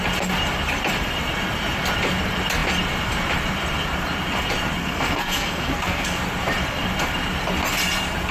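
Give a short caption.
Wheels of a Pakistan Railways passenger coach clattering over rail joints and points at slow speed as the train pulls into a station, over a steady low hum.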